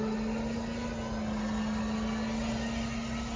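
A vehicle engine running at a steady, unchanging pitch under a wash of road and wind noise, heard inside the cab. It cuts in abruptly just after the start from dead silence.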